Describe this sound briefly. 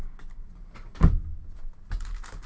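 Foil wrappers of 2019-20 Upper Deck Allure hockey card packs being torn open and crinkled by hand at close range, with irregular crackles and a few sharper clicks as the packs and cards are handled.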